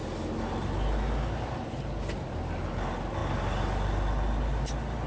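Semi truck's diesel engine running steadily as the tractor rolls slowly, heard from inside the cab as a continuous low rumble.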